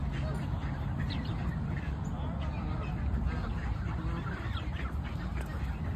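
A flock of Canada geese calling, with many short calls from different birds overlapping throughout.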